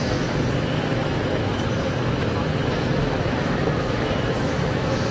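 Steady low background rumble with a few faint, short high chirps now and then.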